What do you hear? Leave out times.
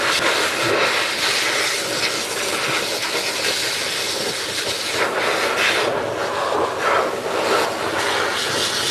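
Pet blower dryer blasting air through its hose nozzle onto a wet cat's fur: a loud, steady rushing hiss that wavers a little in level.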